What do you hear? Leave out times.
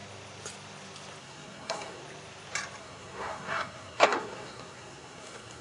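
Metal spatula scraping and tapping on the steel cooktop of a Blackstone griddle: a series of short scrapes.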